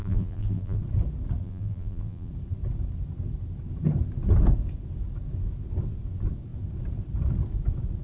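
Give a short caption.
A car driving over a rough street, heard from inside the cabin: a steady low rumble of tyres and suspension with irregular knocks and rattles.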